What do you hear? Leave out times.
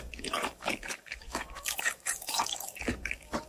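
Close-miked chewing of a mouthful of air-fried makchang: crunchy, wet chewing in quick irregular clicks, with a few short pauses.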